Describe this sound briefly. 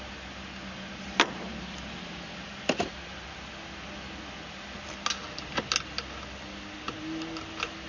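Small clicks and taps of hands handling wiring, a terminal block and connectors.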